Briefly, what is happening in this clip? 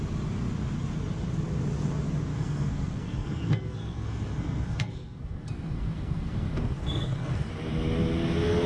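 Steady low rumble of a vehicle engine running.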